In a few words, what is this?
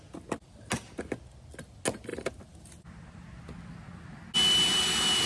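cordless drill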